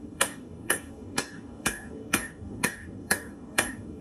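Hand hammer striking red-hot leaf-spring steel on an anvil, about two blows a second, each blow followed by a short ring. The smith is rounding over the back corner of a knife blank.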